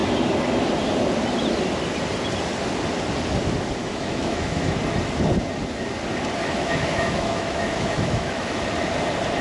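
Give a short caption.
Diesel-hauled narrow-gauge ore train running past: a steady rolling noise with a faint held engine tone and a few short knocks.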